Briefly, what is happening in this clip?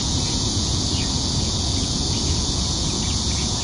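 Steady high, even hiss of an insect chorus, with short high chirps scattered throughout and a low rumble of wind on the microphone.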